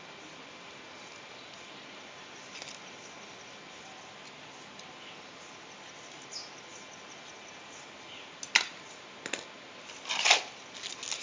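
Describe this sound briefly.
Steady high-pitched chirring of insects, likely crickets.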